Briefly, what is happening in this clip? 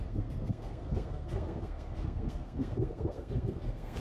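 Wind buffeting the microphone over the wash of small waves on the shore, a rough, fluctuating rumble with a few brief sharper peaks.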